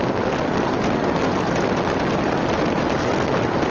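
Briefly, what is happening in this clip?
Steady wind rushing past an open window of a moving diesel-hauled passenger train, mixed with the train's even running noise.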